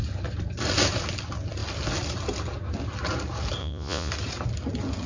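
Plastic oven bag rustling as hands push onion pieces into a raw turkey inside it.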